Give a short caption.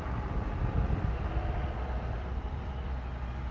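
Diesel engines of earthmoving machinery (a bulldozer and dump trucks) running steadily, the engine note shifting slightly as they work.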